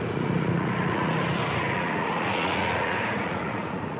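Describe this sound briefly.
Road traffic passing close by: heavy trucks, a bus, cars and motorcycles with engines running and tyres on asphalt.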